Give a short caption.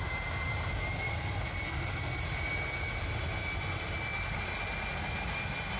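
Jet engine of a jet-powered show vehicle running steadily at high power: a loud low rumble with a high turbine whine that slowly rises in pitch.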